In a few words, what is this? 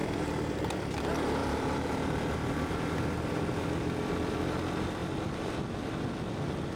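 ATV engine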